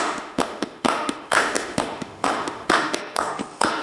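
Sharp percussive hits in a steady rhythm, about two a second, each with a short fading tail, with softer taps in between.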